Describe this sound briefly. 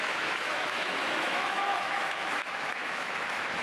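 Crowd applauding, a steady wash of clapping.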